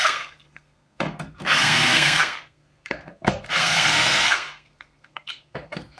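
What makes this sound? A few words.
drill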